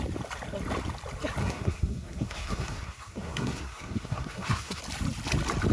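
Water splashing and sloshing in irregular surges and thuds as hands and bodies work through it, with wind buffeting the microphone.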